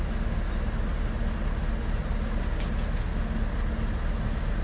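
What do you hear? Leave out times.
Heavy diesel engine running at a steady drone.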